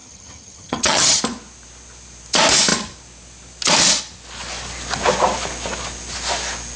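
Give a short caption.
Pneumatic upholstery staple gun shooting staples through a cardboard tack strip into a chair's wooden frame.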